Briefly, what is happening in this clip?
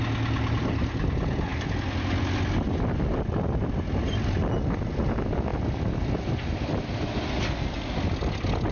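Engine of an old tractor-based forklift running close up, its speed rising and falling as it works, with a few sharp knocks along the way.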